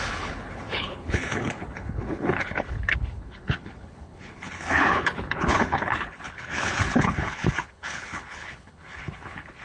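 Rummaging through a pile of discarded items: plastic bags and wrappers rustling and crinkling, with light knocks and clatters as things are shifted. It comes in uneven bursts, busiest about four and a half and six and a half seconds in.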